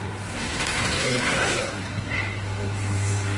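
Crumpled newspaper gift wrapping rustling and tearing as it is pulled off a picture frame, over a steady low hum, with brief faint voices.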